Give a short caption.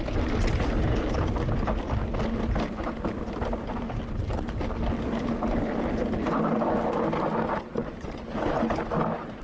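Electric mountain bike descending a dry dirt trail at speed: tyres rumbling over dirt, roots and stones, the bike rattling with frequent sharp knocks over bumps, and wind rushing over the microphone.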